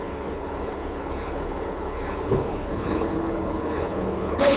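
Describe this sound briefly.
A 2021 Gillig Low Floor bus's Cummins L9 diesel engine and Voith transmission running steadily, heard from inside the bus.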